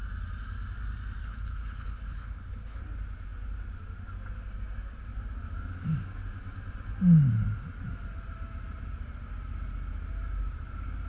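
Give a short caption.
ATV engine running steadily at low trail speed, a constant low rumble. A few short falling sounds cut across it.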